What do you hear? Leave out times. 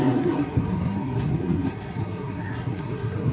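Passenger train coaches rolling past with a steady rumble and wheel clatter on the rails.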